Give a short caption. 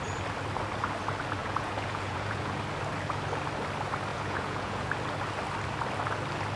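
Steady outdoor background hiss sprinkled with many faint ticks.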